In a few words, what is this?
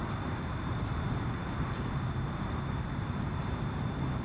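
ambient noise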